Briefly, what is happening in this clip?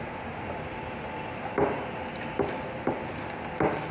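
Eating by hand, rice with fried puti fish: about seven sharp clicks and crunches, irregularly spaced, over a faint steady room hiss.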